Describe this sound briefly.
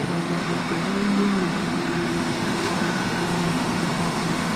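A car engine idling steadily, with faint muffled voices and a few small clicks.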